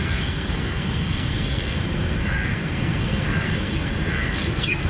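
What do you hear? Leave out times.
Birds calling outdoors: scattered short chirps.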